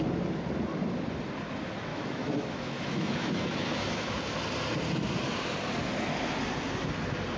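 Steady rushing noise of a thunderstorm's rain and wind, with gusts buffeting the microphone low down; it cuts off suddenly at the end.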